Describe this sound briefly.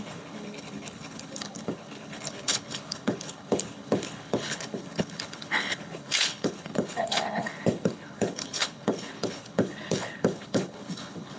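Pencil drawing on paper being rubbed out with an eraser.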